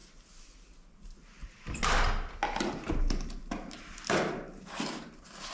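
A yellow plastic bottle handled in the hands: scratchy rustling, with two sharp, loud knocks about two and four and a half seconds in.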